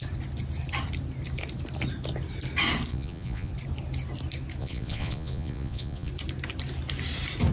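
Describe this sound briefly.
A cat chewing wet shredded cat food from a plate: a running series of small wet clicks and smacks, over a faint steady low hum.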